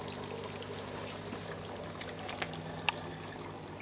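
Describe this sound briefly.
Water trickling and splashing down a homemade rock-wall waterfall in a vivarium, with many small splashes. A steady low hum runs underneath from the small submersible pump that feeds it.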